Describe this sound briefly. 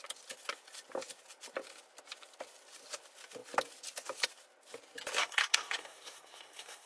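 Unpacking a flat-packed electric standing desk.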